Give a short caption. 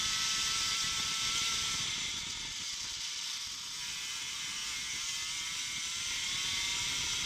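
Racing kart engine heard onboard at speed, its pitch climbing as it accelerates out of corners and falling away under braking, several times over, with a steady hiss over it.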